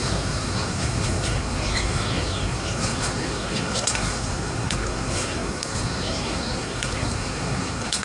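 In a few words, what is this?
birds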